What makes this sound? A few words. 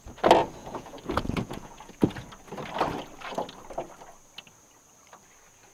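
boat motor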